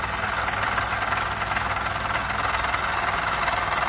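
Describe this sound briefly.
Jean Comby single-oscillating-cylinder toy steam engine running steadily under steam.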